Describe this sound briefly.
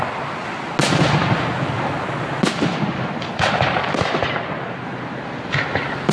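Fireworks display going off: a string of sharp bangs, about ten of them at uneven intervals, with smaller pops in between.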